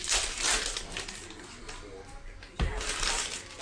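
Foil trading-card pack wrappers crinkling as they are handled and opened, in two bursts: one right at the start and another about three seconds in.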